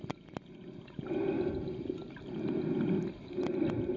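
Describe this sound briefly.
Muffled underwater water noise.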